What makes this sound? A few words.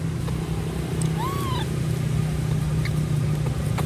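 baby monkey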